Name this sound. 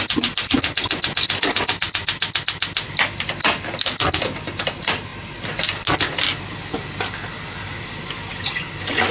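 pouring liquid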